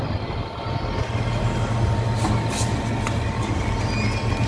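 Heavy diesel engine running steadily with a low drone, amid road-construction and traffic noise.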